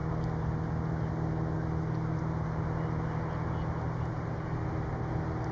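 Tugboat's diesel engines running steadily, a low, even hum that holds one pitch throughout.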